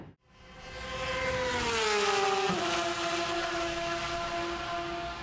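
Racing car engine whose note fades in and falls in pitch, drops abruptly about two and a half seconds in, then holds a steady pitch.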